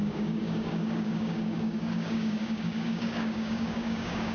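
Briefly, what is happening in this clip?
Single Yamaha 100 hp outboard motor on a small center-console boat running under way through choppy inlet water, over steady wind and wave noise.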